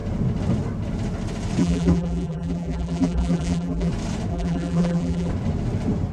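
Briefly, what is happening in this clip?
Ganz-Mavag electric multiple unit running at speed, heard from inside its rear cab.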